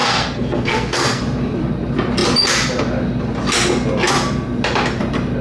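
Needle-nose pliers working jammed gummed paper tape out of a Better Packages BP555e tape dispenser, with about half a dozen irregular scrapes, rustles and small knocks of paper and parts.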